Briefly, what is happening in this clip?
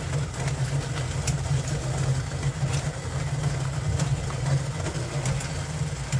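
Pot of salted water boiling steadily on the stove while butterbur blanches in it: a low, even rumble. A few faint clicks from a wooden utensil against the stainless strainer basket.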